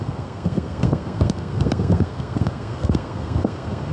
Sound effects > Other
A transat deskchair unnder the wind, close up on the fabric.